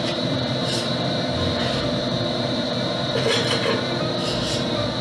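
Steady mechanical hum of a commercial kitchen's ventilation, with a few short metal clinks of pot and utensil, a couple about halfway through and one just before the end.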